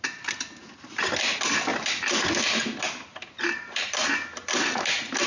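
Piaggio SKR 125 scooter's engine kicked over briefly with the kick starter, turning over for about two seconds without firing, followed by a few scattered clicks and knocks. The engine is cranked to test whether fuel is drawn through to the carburettor.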